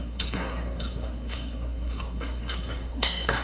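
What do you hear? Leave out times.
A person chewing and eating ramyeon, with scattered short clicks of utensils against a frying pan.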